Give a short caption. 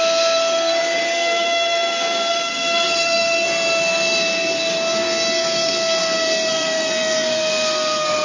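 Helicopter rotor and engine noise.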